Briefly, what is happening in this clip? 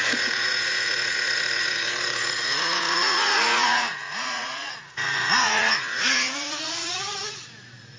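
Small nitro RC car engine running and revving, its pitch rising and falling again and again as the car is driven; the owner says it is running really rich.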